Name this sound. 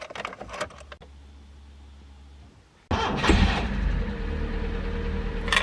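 car engine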